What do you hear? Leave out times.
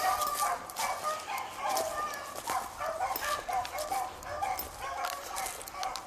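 Beagles baying continuously on a rabbit's trail, several voices overlapping in a running chorus of short, repeated bawls.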